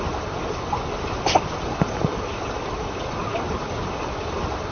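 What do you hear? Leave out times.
Steady trickling-water ambience with scattered soft drips and clicks.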